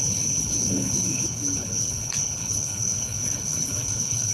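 Crickets calling with a steady, unbroken high-pitched trill. A single sharp click comes about two seconds in.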